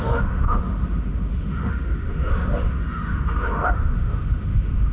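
Geese honking: a string of short calls spread through the whole stretch, over a steady low rumble.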